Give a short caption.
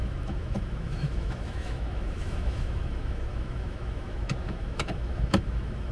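Sharp clicks and knocks of a screwdriver and hands working the plastic trim of a car's shifter console.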